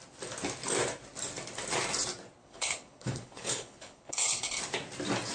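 Metal binder clips clinking and rattling as a handful is set down and shuffled on a PCB heatbed: a string of short, sharp clicks.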